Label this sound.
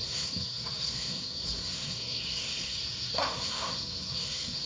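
boiling stew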